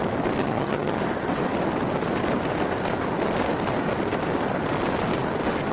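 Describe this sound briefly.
Passenger train running at speed, heard at an open coach window: a steady rush of wind over the microphone mixed with the rolling noise of the wheels on the rails.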